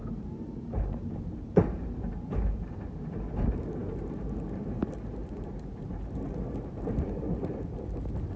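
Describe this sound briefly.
Truck with a front-mounted snow plow pushing snow: a steady low rumble of the truck running and the blade scraping through snow, with scattered sharp knocks.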